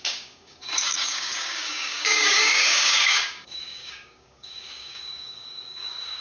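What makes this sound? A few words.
drill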